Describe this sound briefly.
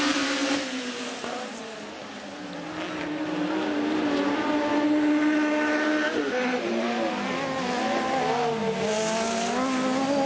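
Autocross race car engines running hard, the engine note climbing and dropping again and again as the cars accelerate and back off.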